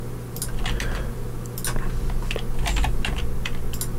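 Computer keyboard keystrokes: scattered, irregular clicks as Blender shortcut keys are pressed, over a faint steady electrical hum.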